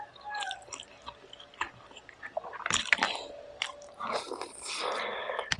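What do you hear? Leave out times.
Close-up chewing and biting of fast food, with irregular crunches and mouth noises.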